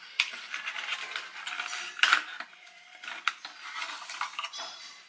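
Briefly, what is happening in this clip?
A small paperboard product box being opened by hand: the tucked flap pried open and the thin cardboard crackling and clicking in irregular sharp snaps.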